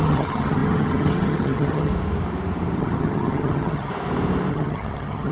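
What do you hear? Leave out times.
Diesel locomotive engine running.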